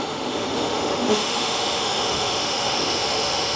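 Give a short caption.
Steady loud hiss of static from a Ramsons multiband transistor radio tuned between stations.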